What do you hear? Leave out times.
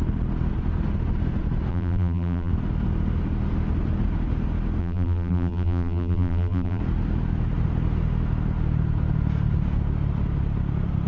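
Motorcycle engine running as the bike rides along.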